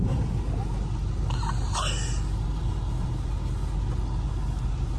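Steady low rumble of a Subaru being driven over a dirt track, heard from inside the cabin, with a sudden loud thump at the very start.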